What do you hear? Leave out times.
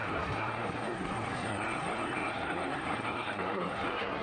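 Boeing 777 jet engines at high power for takeoff: a loud, steady roar with a few thin whining tones over it.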